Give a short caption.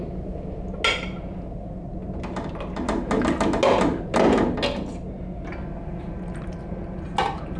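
A metal spoon clinking and scraping against an aluminium cooking pot and a china plate as potatoes and meat are served.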